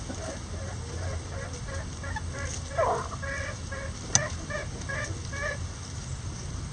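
Bantam chickens clucking in a run of short notes, about three or four a second, with one louder squawk about two and a half seconds in. A single sharp tap comes just after the middle.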